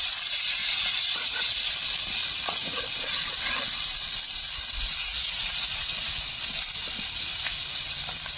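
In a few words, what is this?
frying food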